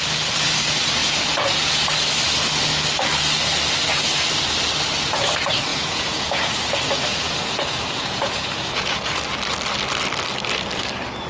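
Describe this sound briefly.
A few utensil knocks against a frying pan.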